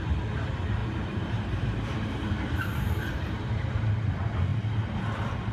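Container freight train's loaded flat wagons rolling steadily past, a continuous low rumble of wheels on rail, with a few short squeaks from the wheels.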